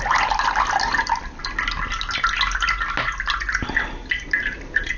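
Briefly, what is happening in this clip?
Passion fruit pulp pouring and dripping wetly from a plastic bottle onto a frozen block, mixed with small clicks from handling.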